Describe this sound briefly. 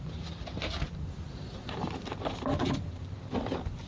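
Cardboard LP record sleeves being handled: rustling, sliding and light knocks in scattered clusters, with short quiet gaps between.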